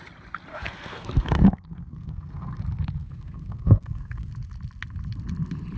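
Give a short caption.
Muffled gurgling and low rumble of water recorded by a submerged camera, with three dull thumps.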